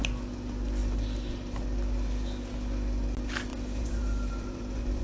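Room tone: a steady low hum with a faint steady tone in it, broken by a few faint clicks.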